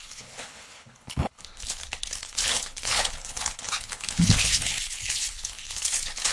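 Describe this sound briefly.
Trading card pack wrappers being torn open and crinkled by hand, a continuous uneven crackle with brief pauses between packs and an occasional soft knock as the cards and packs are handled.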